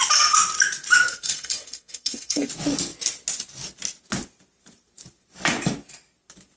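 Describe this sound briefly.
A pug's short, irregular snuffling sounds as it noses around at floor level, mixed with scattered clicks and taps from a baby pressing the buttons of a plastic activity table.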